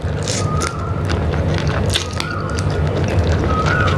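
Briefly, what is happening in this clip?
Close-miked mukbang eating sounds: wet chewing and sucking on saucy crab and prawn, with many sharp wet clicks and crackles of shell and a few short squeaks.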